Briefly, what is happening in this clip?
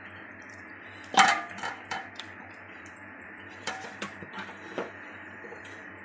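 A spoon scraping and knocking against the side of a metal pot while spreading beef masala over a layer of parboiled rice, with irregular clinks and knocks.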